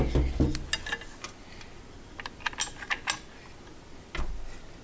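Hands handling a cordless circular saw while fitting a blade: a run of sharp plastic and metal clicks and taps from the guard and blade parts, with low bumps against the table near the start and about four seconds in.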